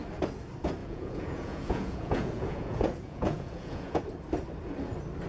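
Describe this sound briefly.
Loaded freight boxcars rolling past close by.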